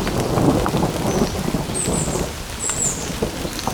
Piatkowo district, Marysienki alotments - storm return
storm returns. fine drops of rain disperse over leaves. some heavy drops hit the body of the recorder. thunder lurk in the distance.
Poznań, Poland